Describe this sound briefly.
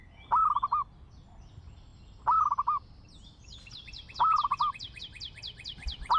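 Zebra dove calling.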